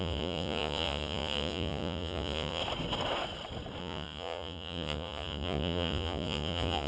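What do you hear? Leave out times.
Mountain bike descending a rough dirt downhill trail, heard on a rider-mounted GoPro: continuous wind noise on the microphone over the rattle and rumble of the bike on the ground.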